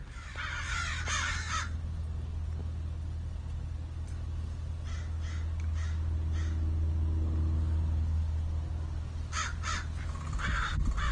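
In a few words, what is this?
crow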